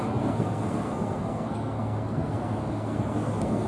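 A boat's engine droning steadily at a constant low pitch, with wind buffeting the microphone.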